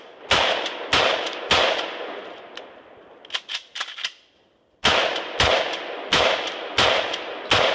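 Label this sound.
shotgun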